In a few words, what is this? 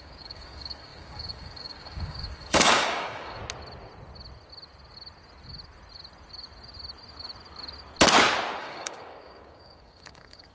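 rifle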